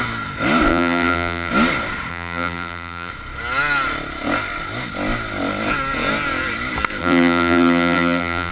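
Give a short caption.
Dirt bike engine heard from on board, repeatedly revving up and backing off as the bike accelerates and slows around the track.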